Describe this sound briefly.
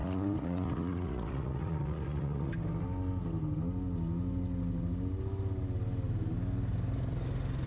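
Honda ATV engine running while it is ridden.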